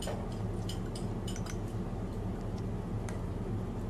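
Metal spoon and fork clinking and scraping against a plate of food as someone eats, sharp light clicks mostly in the first two seconds and once more about three seconds in, over a steady low hum.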